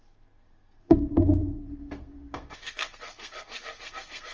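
A few loud knocks as the wooden dowel is handled, then from about halfway in a small hand hacksaw cuts through the wooden dowel with quick, even rasping strokes.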